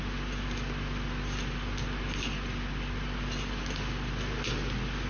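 Knitting needles clicking faintly now and then as stitches are purled, with a few separate clicks and a louder click near the end.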